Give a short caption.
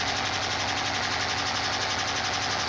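1977 Volkswagen Westfalia camper's air-cooled flat-four engine running steadily at about 1500 rpm.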